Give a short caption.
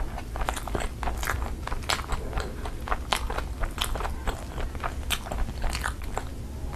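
Close-miked biting and chewing of a chicken shawarma wrap: a steady run of small crunches and wet mouth clicks, over a steady low hum.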